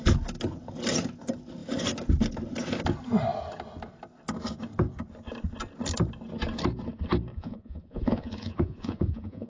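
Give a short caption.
A new kitchen mixer tap's fixing being tightened up from under the sink with a hand tool.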